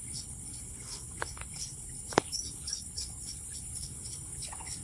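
Steady high-pitched drone of insects, with many short chirps over it and a sharp click about two and a half seconds in.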